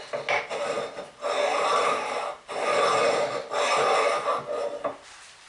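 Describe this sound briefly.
Knife carriage of a 1970s Kity 642 planer-knife sharpener pushed back and forth by hand along its rusty steel guide rods.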